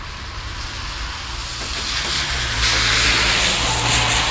Rainy Sepa street, Tartu, Estonia